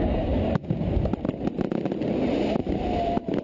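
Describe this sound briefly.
Aerial fireworks display.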